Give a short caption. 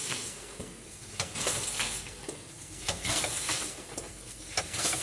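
Rotary zipper-pouch packing machine starting and running.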